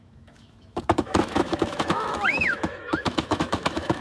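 Toys clattering and knocking as they are handled, a quick run of clicks and knocks starting about a second in, with one short high squeal that rises and falls about halfway through.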